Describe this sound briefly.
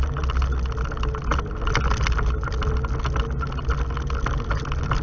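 Off-road vehicle engine running steadily as it drives along a rough dirt trail, with bumps and rattles picked up through the action camera's mount.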